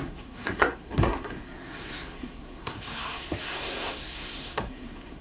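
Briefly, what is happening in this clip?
A few light knocks and handling sounds.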